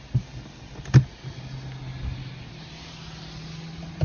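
A sharp click, then a steady low hum from the car as its ignition is switched on.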